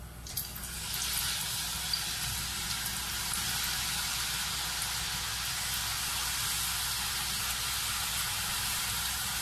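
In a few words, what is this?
frying food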